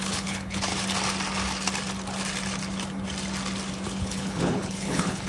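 Food sizzling and crackling in hot oil in a pan, with a steady low hum underneath; the sizzle cuts off sharply just before the end.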